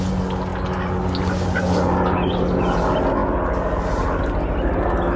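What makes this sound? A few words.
motor hum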